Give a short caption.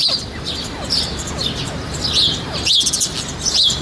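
Small feeding birds, mostly house sparrows, chirping in a steady stream of short chirps.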